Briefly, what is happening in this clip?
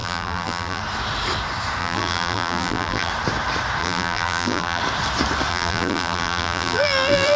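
Footsteps crunching through snow and a sled scraping along behind, a steady crunching and sliding with many small clicks. A child's short high voice sounds break in a few times.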